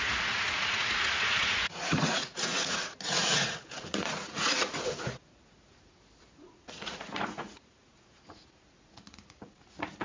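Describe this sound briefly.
HO scale model trains rolling along sectional track, a steady running noise of wheels and motors that jumps in level at each change of shot.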